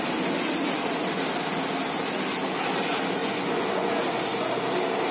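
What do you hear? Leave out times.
Road traffic on wet pavement: truck and car engines running, tyres hissing on the wet road, and horn toots.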